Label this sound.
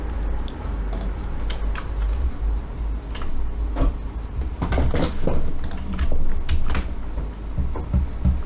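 keyboard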